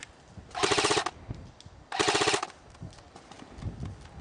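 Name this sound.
airsoft gun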